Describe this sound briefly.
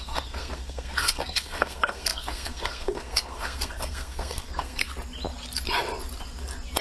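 Chopsticks clicking against bowls and dishes, with chewing, many short irregular clicks throughout; a low steady hum underneath.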